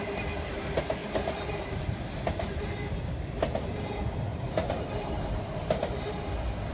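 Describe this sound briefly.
Freight train passing, its wheels clicking over rail joints with a continuous rumble and a steady humming tone.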